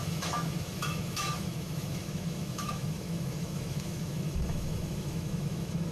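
Metal spatula scraping and knocking against an aluminium wok while stir-frying kailan, with five or so sharp clinks in the first three seconds, over a steady low rumble.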